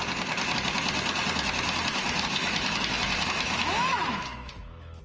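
Impact wrench hammering continuously with a rapid, dense rattle for about four and a half seconds, then spinning down with a falling whine and stopping.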